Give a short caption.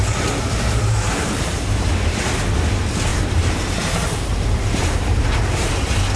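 Union Pacific diesel locomotive sounding its horn as it approaches, over the rumble of its engine.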